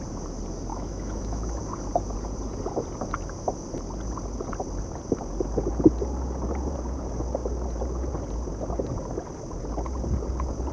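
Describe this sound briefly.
Sit-on-top kayak being paddled: water swishing and dripping with the strokes, with scattered light knocks of the paddle against the hull. A steady high insect drone runs underneath, and wind rumbles on the microphone now and then.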